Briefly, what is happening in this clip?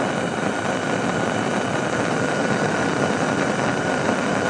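Coleman 200A pressurized white-gas lantern burning at full light, giving a steady hiss from its generator and burner.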